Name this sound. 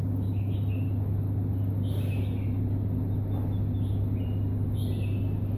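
bird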